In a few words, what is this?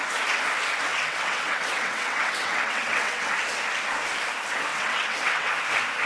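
applause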